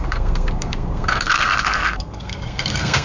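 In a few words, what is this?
toy cars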